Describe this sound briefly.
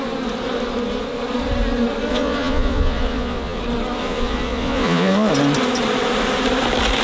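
Honey bee colony buzzing from an open hive: a steady hum with louder buzzes coming and going as bees fly close.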